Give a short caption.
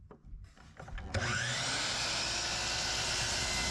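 A few light knocks and clicks as a wooden board is handled and set in place.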